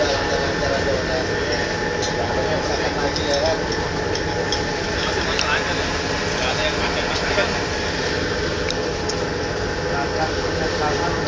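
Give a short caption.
Ship's machinery running steadily, a constant drone, with indistinct voices over it and a few faint clicks.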